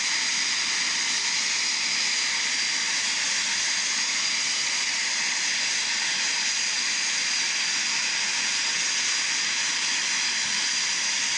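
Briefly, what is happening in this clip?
Eurofighter Typhoon jets' engines running at ground idle: a steady, loud rush of jet noise with a constant high-pitched whine over it.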